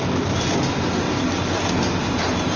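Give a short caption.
Horizontal flow wrap packing machine running as it wraps stick ice cream bars.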